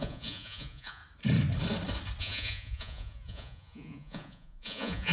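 A man's voice into a microphone making quick, unintelligible mouth sounds instead of words: choppy hisses, clicks and short voiced bursts, with the loudest stretch of hissing about one and a half seconds in.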